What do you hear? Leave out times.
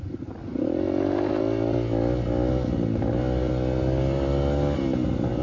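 Dirt bike engine running under load.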